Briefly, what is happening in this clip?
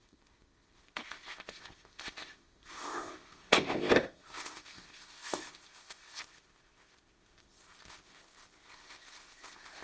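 Hands handling a skate helmet and plastic-shelled knee and elbow pads with fabric straps.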